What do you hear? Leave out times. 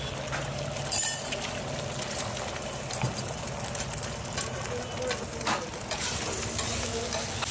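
Egg frying in oil on a large flat metal griddle (tawa), with a steady sizzle. A metal spatula scrapes and knocks against the griddle a few times as it breaks up the egg.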